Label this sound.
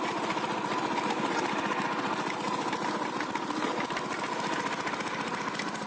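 power weeder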